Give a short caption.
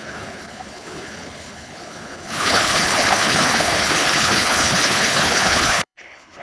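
Small mountain creek tumbling down a short cascade.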